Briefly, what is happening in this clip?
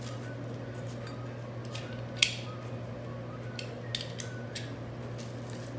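Metal garlic press and a small steel bowl clicking and knocking now and then as garlic cloves are squeezed through the press, a handful of sharp clicks over a steady low hum.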